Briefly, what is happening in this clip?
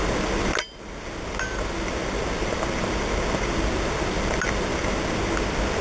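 Steady hiss of a camcorder's background noise, broken by a few sharp handling clicks.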